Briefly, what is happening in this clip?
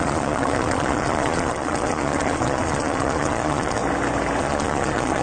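Coconut-milk sauce of pork and squash boiling in a wide stainless pan, a steady bubbling, with a low steady hum underneath.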